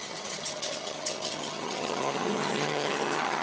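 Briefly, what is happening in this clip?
BMW K1600GT motorcycle being switched on before starting.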